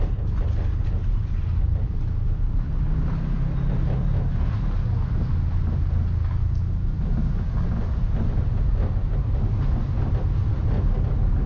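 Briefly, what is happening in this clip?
Steady low rumble of a moving vehicle, its pitch shifting slightly a few times, with wind noise over it.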